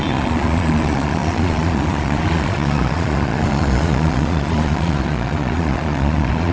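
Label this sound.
turboprop aircraft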